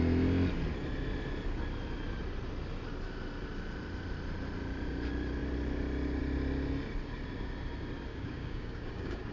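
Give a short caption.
Honda sport motorcycle's engine running under way, heard from the rider's seat.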